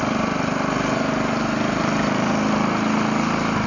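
Mini bike's small engine running steadily at cruising speed.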